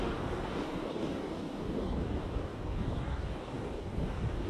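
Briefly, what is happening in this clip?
Sea surf washing against a rocky shore, with wind buffeting the microphone in a steady low rumble.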